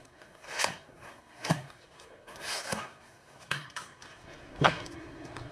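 Hands handling parts of a pine-wood birdhouse and its foam packing: a few light clicks and knocks, about four, with soft rustling between them.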